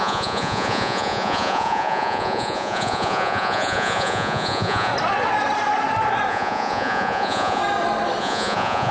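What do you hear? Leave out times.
Live sound of an indoor basketball game: many indistinct voices of spectators and players talking and calling out, with a basketball being dribbled, all echoing in a large gym.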